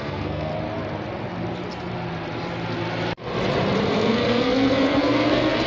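Motorcycle engine running at a steady idle; after an abrupt cut about three seconds in, a louder engine note rises slowly in pitch as it revs up.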